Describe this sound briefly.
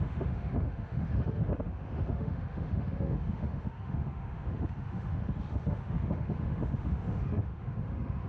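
Street traffic in slow, congested flow heard from within it.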